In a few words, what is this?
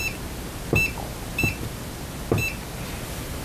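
RF meter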